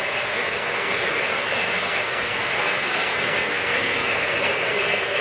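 Three-rail O-gauge model trains running: a steady mechanical rumble of motors and wheels on the track. Just before the end, the approaching model steam locomotive's whistle starts, one steady tone.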